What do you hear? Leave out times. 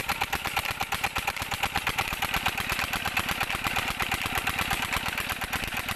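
12 hp Petter diesel engine running steadily with a rapid, even chug while belt-driving a tube well pump.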